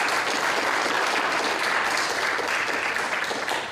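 A small audience applauding, steady clapping that thins to a few separate claps near the end.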